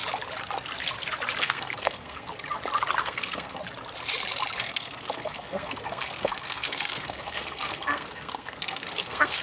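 Water trickling and splashing over rocks, swelling and easing in waves. Small clicks come as the opened mussel shell and the beads in it are handled in the wet.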